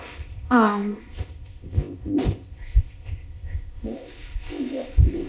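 A short vocal sound about half a second in, then scattered soft low knocks and faint murmuring.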